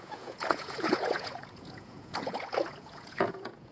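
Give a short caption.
A small red drum splashing at the water's surface beside a kayak as it is reeled in and grabbed by hand.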